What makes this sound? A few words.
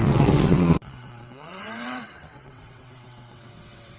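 snowmobile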